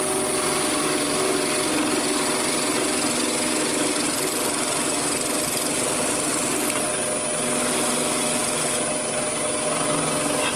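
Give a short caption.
Wood lathe running while a homemade lathe knife, made from a roughing gouge, cuts a very dry, hard piece of timber. It is a steady machine noise with a thin high tone that starts abruptly.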